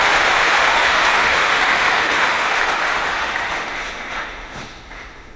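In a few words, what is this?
applause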